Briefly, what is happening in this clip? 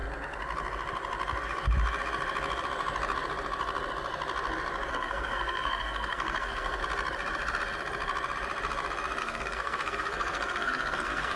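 Electric RC crawler's 55-turn brushed motor and gearbox whining steadily under drive.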